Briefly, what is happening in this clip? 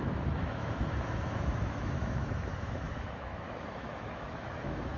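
Steady low rumble of a vehicle driving on a road: engine and road noise.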